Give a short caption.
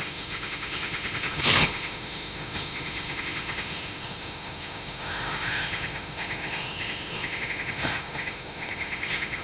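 Rapid clicks and rattles from a baby mongoose moving around a wire cage and its metal food bowl, over a steady high-pitched whine.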